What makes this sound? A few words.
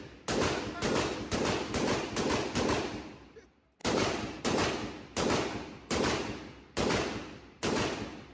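gunshot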